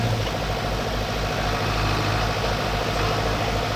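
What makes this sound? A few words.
tractor engine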